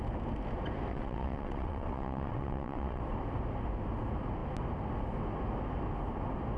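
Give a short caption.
Steady road noise inside a 2008 Ford Crown Victoria Police Interceptor cruising on a wet highway: tyres on wet pavement and the engine's low drone, heard from the cabin.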